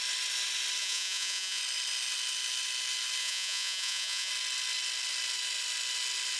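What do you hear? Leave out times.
Small long-neck polishing machine running at a steady speed with a high whine, its pad working a gloss-black engine cover panel.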